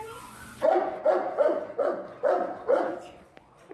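A dog in a kennel barking: a short sliding whine, then six quick barks in a steady run about two and a half a second, dying away near the end.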